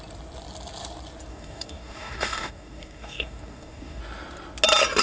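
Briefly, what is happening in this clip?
Metal kettle clinking as it is handled over a campfire, and liquid poured from it into a stainless steel camp cup, with sharp crackles and clinks.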